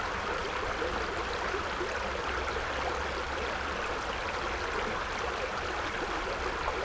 Villmar, Weyer - little creek
little creek near village Weyer